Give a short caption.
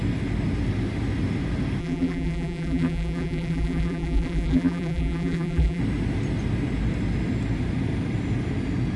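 Steady cabin noise of a Boeing 737-800 on final approach: the airliner's CFM56 engines and the rushing air make a constant, mostly low rumble, with a faint steady whine above it.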